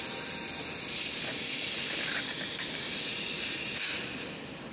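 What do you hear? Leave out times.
High-pressure air venting from a small diving cylinder's valve and filling hose in a loud steady hiss.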